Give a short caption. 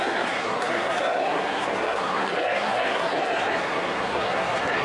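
Stadium crowd chatter at a steady level, with faint individual voices calling out now and then.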